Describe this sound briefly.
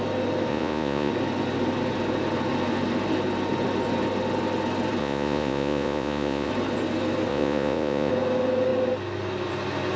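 Metal lathe running, spinning a steel spindle in its chuck while a bearing bump tool rolls over the knurled bearing journal to press it down.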